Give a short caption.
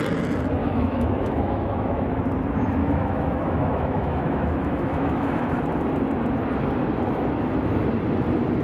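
Mitsubishi F-2 fighters' F110 turbofan jet engines heard as the jets fly low past, a loud continuous jet noise.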